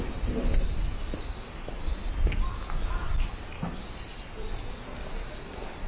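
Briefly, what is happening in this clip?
Insects chirring steadily in a high band, with a few low rumbles rising and falling now and then.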